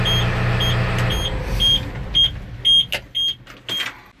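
A Tadano Faun crane cab's warning beeper, most likely the PAT load-moment system's alarm, beeping at a high pitch about twice a second and stopping near the end. Under it a steady low hum cuts off about a second in, and a few knocks sound in the second half.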